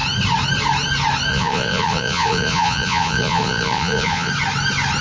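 Emergency vehicle siren sounding in a fast yelp, its pitch sweeping up and down about four times a second.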